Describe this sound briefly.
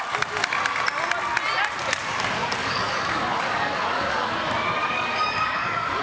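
Basketball bouncing on a gym's hardwood court during a youth game, with short high sneaker squeaks and players' and spectators' voices ringing in the large hall.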